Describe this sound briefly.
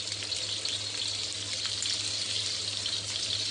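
Pieces of salted fish frying in oil in a wok.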